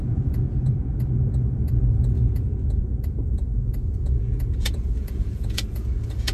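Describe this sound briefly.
Car driving slowly, heard from inside the cabin: a steady low engine and road rumble.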